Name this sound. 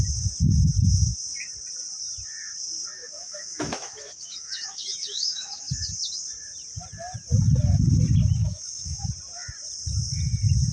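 rooster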